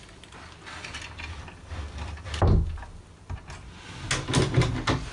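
An interior door knocks shut about halfway through, then a burst of clicks and rattles as its newly fitted lever handle and latch are worked to test them.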